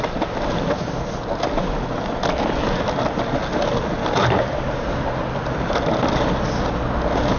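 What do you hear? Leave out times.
Longboard wheels rolling on asphalt, a steady rumble broken by scattered clicks and knocks.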